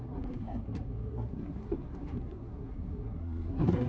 Antonio Segoviano LB, Los Paraisos, León, Gto., Mexico - Tortas del Plaza.
I made this recording on February 17th, 2020, at 3:57 p.m.
I used a Tascam DR-05X with its built-in microphones and a Tascam WS-11 windshield.
Original Recording:
Type: Stereo
Esta grabación la hice el 17 de febrero 2020 a las 15:57 horas.